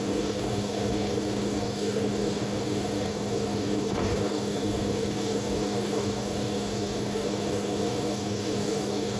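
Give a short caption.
Bacon frying in a lidded electric skillet: a steady sizzling hiss under a low, even hum.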